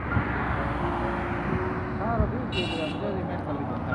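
Steady road and traffic noise, with faint voices and a brief high-pitched tone a little before three seconds in.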